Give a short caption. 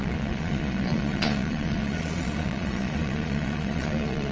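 Car-transporter truck's engine idling steadily.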